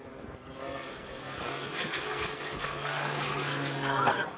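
Piston engine of a small propeller biplane droning steadily in a dive, growing louder over the last couple of seconds. Near the end a brief rising high-pitched sound comes at the loudest moment, then the level drops sharply.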